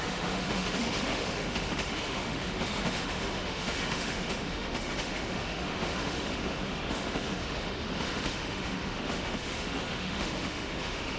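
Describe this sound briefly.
Passenger train running along the track: a steady, loud rumble of the coach with the wheels clattering on the rails.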